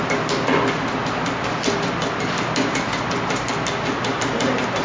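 Rapid, irregular wet clicking and squelching as hands press and centre a block of cream cheese on a spinning potter's wheel, with one louder click about half a second in.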